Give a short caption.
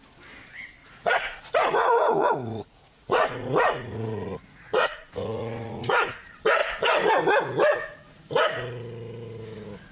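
Nadan dog barking repeatedly in short, sharp barks at strangers, a sign of its aggression toward people. A steady low hum sounds in some of the gaps between barks.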